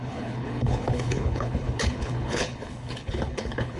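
A cardboard trading-card blaster box being torn open by hand: a run of sharp crackles and snaps as the packaging gives way and the flaps are pulled open, about seven louder cracks spread across the few seconds.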